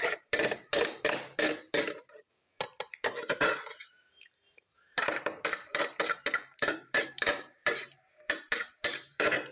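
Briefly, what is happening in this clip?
Metal spoon scraping and clinking on a steel plate while scooping up fried rice.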